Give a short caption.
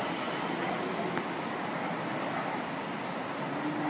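São Paulo Metro fleet J train pulling out of the station and running off along the track. It makes a steady run of wheel-on-rail noise.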